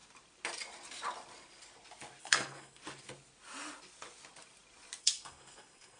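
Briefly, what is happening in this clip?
Small hard objects being handled: a few sharp clicks and light clatters.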